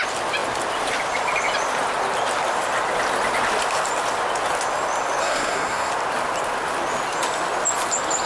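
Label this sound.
songbird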